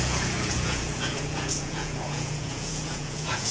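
German Shepherd puppy moving about on a tiled floor, with a few faint short scuffs, over a steady low hum.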